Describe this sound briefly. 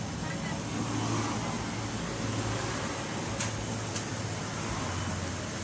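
Street traffic noise.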